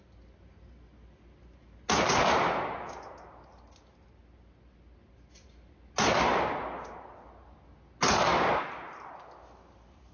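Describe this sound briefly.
Handgun fired shot by shot in an indoor range lane.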